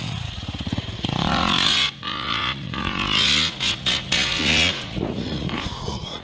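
KTM dirt bike engine revving hard, its pitch rising and falling, then a few sharp knocks about three to four seconds in as the bike goes down. After that the engine sound drops away.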